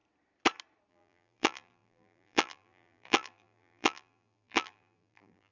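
Magfed paintball marker firing seven single shots, each a sharp pop, about one every three-quarters of a second to a second.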